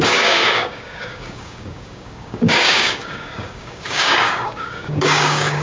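A man's heavy breathing from exertion: four forceful exhales a second or two apart. About five seconds in, a steady low hum starts.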